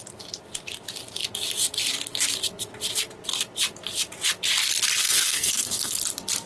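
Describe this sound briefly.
Soft taps and brushing of hands rolling a log of butter-cookie dough.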